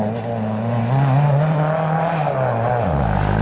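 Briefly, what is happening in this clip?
Rally car engine at high revs, its pitch falling and climbing again several times as the driver comes off and back on the throttle.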